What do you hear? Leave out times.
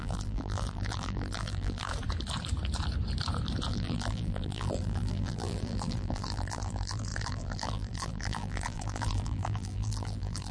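A dog crunching and chewing a raw chicken quarter, the bone and skin cracking in irregular sharp clicks.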